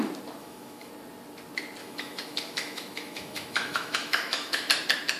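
A short thump right at the start, then from about two seconds in a quick run of light, sharp clicks or taps, about five a second, growing louder toward the end.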